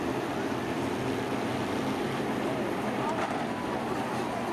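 Engines of several old combine harvesters running hard as they push and ram in a demolition derby, with a short metal bang about three and a half seconds in as two machines hit.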